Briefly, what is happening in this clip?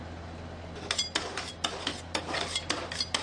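Two metal spatulas chopping and scraping on the frozen steel plate of a rolled ice cream maker, breaking a candy bar into the cream.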